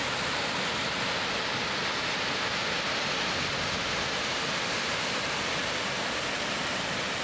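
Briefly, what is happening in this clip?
Glymur waterfall's water falling into its canyon: a steady, unbroken rush.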